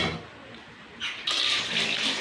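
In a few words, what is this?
eating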